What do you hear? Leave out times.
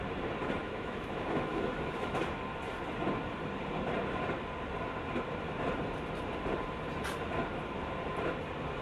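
Running noise inside a Keio 5000-series electric train car: a steady rumble of wheels on rail.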